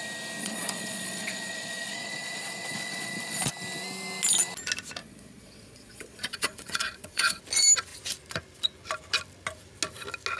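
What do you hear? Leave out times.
Scattered metallic clicks and clinks of hand tools, bolts and loose engine parts as the EGR body is unbolted and lifted off a diesel engine.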